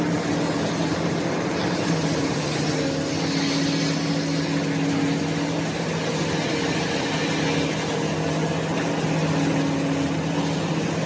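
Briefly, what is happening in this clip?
Heavy diesel coal-handling machinery running steadily: excavator, dozer and crane engines under load, a deep continuous hum whose note shifts a little as they work, with a thin high whine above it.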